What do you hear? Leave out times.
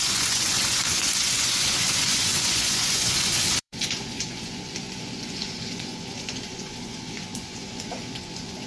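Small Vienna sausages sizzling in hot oil in a nonstick frying pan.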